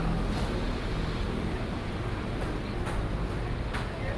Chenggong 1st Rd., 基隆市仁愛區 - Traditional Market
Traffic Sound, Walking through the market, Walking on the road, Railway crossings, Traveling by train